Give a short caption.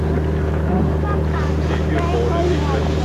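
A steady, low mechanical hum that never changes pitch, with faint voices of people talking in the background.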